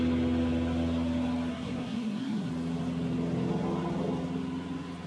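Electric flour mill (atta chakki) running with a steady, loud hum, easing off a little near the end.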